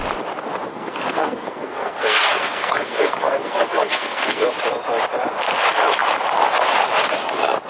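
Hushed, low voices of people talking quietly in short broken phrases, with no clear words.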